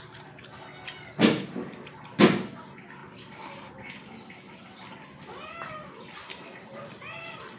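Two loud thumps about a second apart, then a cat meowing several times in short rising-and-falling calls over the second half.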